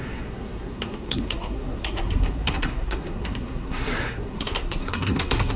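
Typing on a computer keyboard: a scatter of faint, irregular key clicks, starting about a second in.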